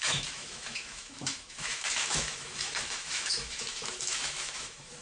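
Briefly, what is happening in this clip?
Plastic wrapping crinkling and rustling in irregular bursts as it is pulled off the lid of a home smoker.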